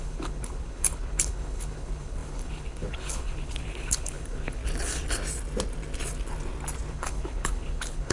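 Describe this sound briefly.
Close-miked chewing of braised meat and cartilage pulled off the bone, with many short crisp clicks and crunches.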